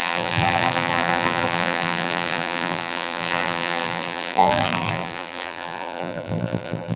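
Thin neer dosa rice batter sizzling on a hot tawa just after it is poured, loudest about half a second in and slowly dying down. A single sharp metal clink comes about halfway through.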